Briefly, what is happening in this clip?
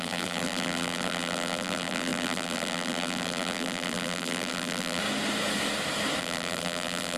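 CLAAS Lexion 8600 TerraTrac combine harvesting soybeans, its 12.8-litre MAN D26 diesel and threshing machinery running steadily under load, with a constant low hum.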